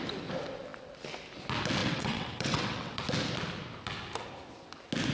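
Basketballs bouncing on a gym floor as children dribble, sharp bounces at an uneven pace of about three a second, each echoing and dying away in the large hall.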